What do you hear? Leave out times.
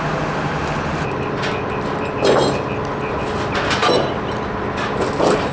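Several sharp metal clanks from tie-down chains being worked on a heavy-haul lowboy trailer, over a steady engine hum.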